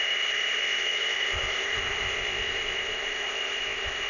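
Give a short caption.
Small handheld electric blower switching on and spinning up to a steady motor whine over a rush of air, blowing wet acrylic pour paint outward across a tile.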